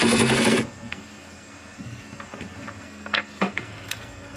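A 13 mm socket tool loosening a bolt: a loud burst of rapid mechanical clicking lasting under a second at the start, then a few light clicks and taps over a steady low hum.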